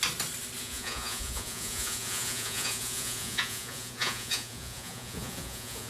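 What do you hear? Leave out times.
Metal hand tools clinking and scraping as wrenches are worked on a scooter's rear engine and exhaust mounting.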